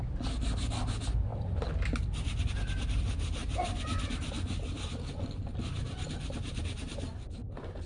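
Scrub brush scrubbing a soapy fabric backpack in rapid back-and-forth strokes.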